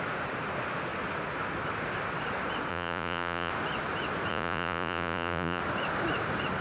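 Ocean surf washing and breaking against rocks as a steady roar. From about one and a half seconds in, a faint high chirp repeats evenly about three times a second.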